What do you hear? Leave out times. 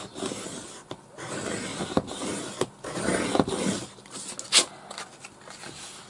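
A plastic bone folder scraping and rubbing along kraft card against a metal ruler, with the card rustling and crinkling as a strip is creased and folded by hand. The sounds come in irregular bursts, with a few sharp clicks and taps.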